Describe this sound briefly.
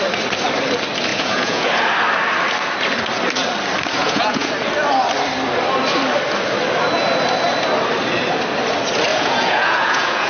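Sabre fencing action.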